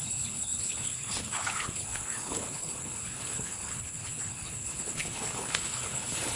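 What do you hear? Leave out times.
Steady high-pitched chorus of night insects, with a few faint clicks scattered through it.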